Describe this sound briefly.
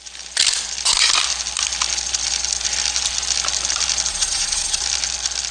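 Cinema projection equipment being switched on: a steady low hum and hiss fade in.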